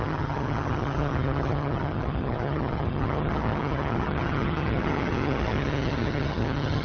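Steady city street noise: a wash of traffic with a low hum early on and a stronger low rumble about four and a half seconds in.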